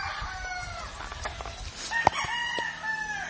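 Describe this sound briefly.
Chickens clucking and crowing, many pitched calls following one another, some overlapping.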